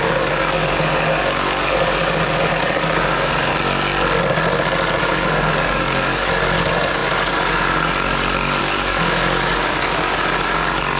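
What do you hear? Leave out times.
Makita DJR188 18V brushless cordless reciprocating saw cutting through a softwood timber block, running steadily at speed.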